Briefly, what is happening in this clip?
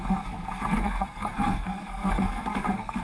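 Double-bladed paddle strokes splashing in rhythm beside a plastic sit-on-top kayak, over a steady rush of water along the hull.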